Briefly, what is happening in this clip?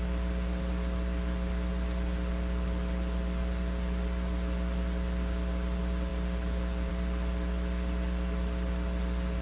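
Steady electrical mains hum with a faint hiss: a low, unchanging drone with several higher tones stacked above it.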